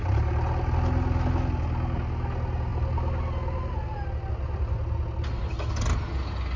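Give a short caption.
Diesel engines of a JCB 3DX backhoe loader and a tractor running steadily.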